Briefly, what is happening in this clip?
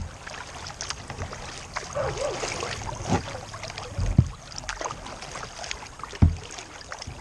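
Lake water lapping and rushing along a kayak hull, broken by about ten dull, irregular knocks on the hull.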